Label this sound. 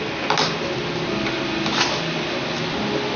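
hardware handling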